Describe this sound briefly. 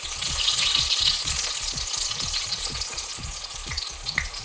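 Eggplant slices shallow-frying in oil in a stainless steel skillet: a steady sizzle full of small crackling pops, with a few light clicks of tongs as the slices are turned.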